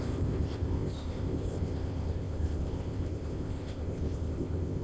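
Steady low rumble and hum of a moving city bus heard from inside the passenger cabin.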